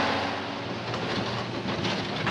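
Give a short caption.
Lorry engine running as the truck drives, heard from inside the cab over a steady road rumble; its pitch rises and falls as the engine speed changes.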